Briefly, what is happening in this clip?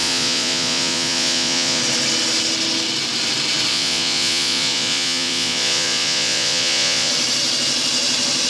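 Band saw running steadily, its blade cutting lengthwise through a yellow cedar plank to rough out canoe paddle blanks.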